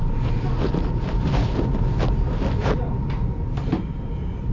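Steady low rumble inside a high-speed train carriage, with a faint steady hum, overlaid by irregular rustling and scraping from a cloth towel handled right against the microphone.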